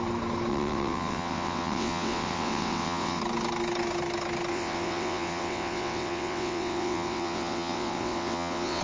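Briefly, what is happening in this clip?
Heavy truck diesel engine idling with a steady hiss over it, the engine running to build air pressure so that a leak in the truck's compressed-air system can be found.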